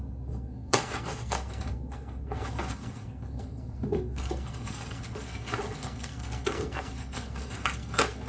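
Styrofoam packing case being opened and unpacked: a knife cuts along the seam of the foam case, then long foam inserts are pulled out, rubbing and scraping against each other. A sharp click about half a second in, then many small clicks and scrapes.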